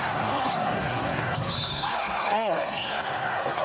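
Indoor volleyball rally in a big gym hall: many voices of players and spectators shouting and cheering, rising to a peak near the middle, with the thuds of the ball and short high squeaks, all echoing in the hall.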